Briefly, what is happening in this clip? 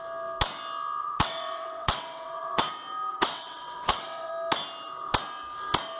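A string of gunshots at steel targets, each hit ringing out as a metallic clang.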